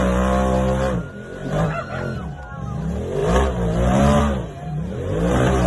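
A side-by-side UTV's engine revving hard in repeated surges, the pitch rising and falling several times, as the buggy powers up a steep rock ledge.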